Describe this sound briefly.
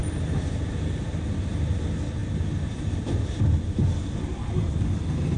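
Passenger train running along the track.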